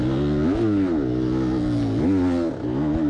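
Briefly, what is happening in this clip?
Dirt bike engine running under throttle while riding.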